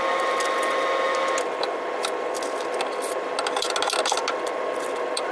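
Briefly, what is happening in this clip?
Knife chopping onion on a cutting board: several quick runs of sharp taps.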